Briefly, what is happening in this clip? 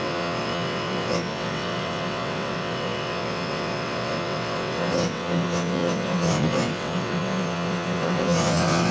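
An engine cranks and starts.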